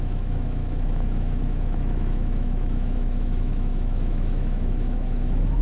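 Diesel engine and drivetrain of a MAZ 107 city bus heard from inside the passenger cabin, running steadily as the bus moves slowly, with a slight rise in level about a second in.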